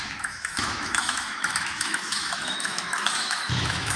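Table tennis balls clicking off bats and tables in quick, irregular hits from several tables at once. A low rumble comes in near the end.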